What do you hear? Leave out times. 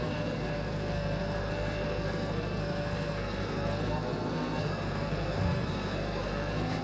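A JCB 3DX backhoe loader's diesel engine driving on a road, with tyre noise.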